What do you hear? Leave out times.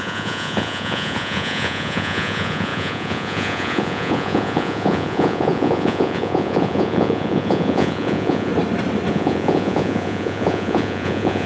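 Steam train of the C58 363 locomotive and four 12-series coaches approaching and passing, growing steadily louder. As the coaches go by, their wheels clatter rapidly over the rail joints.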